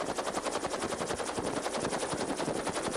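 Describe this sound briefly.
UH-1 Huey helicopter heard from inside the cabin.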